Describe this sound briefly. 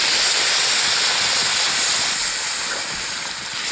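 Water poured from a steel bowl into a hot kadai of fried spiced dried peas and potatoes, splashing and hissing as it meets the pan.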